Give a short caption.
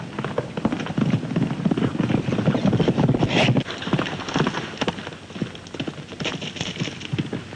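Horses' hooves clip-clopping on a dirt trail, a band of riders.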